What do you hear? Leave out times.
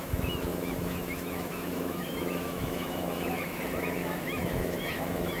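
A flock of geese honking, many short calls one after another, over a steady low hum.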